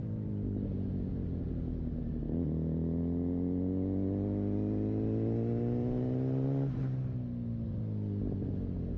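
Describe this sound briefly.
Suzuki GSX-R sport bike engine ridden at low speed, its revs climbing and dropping several times with throttle and gear changes.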